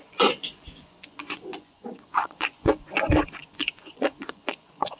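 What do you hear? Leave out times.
Close-miked biting and chewing of a craquelin-topped cream puff: crisp crunches of the crumbly topping mixed with soft, wet chewing of the cream-filled choux pastry, in irregular bursts with several heavier bites.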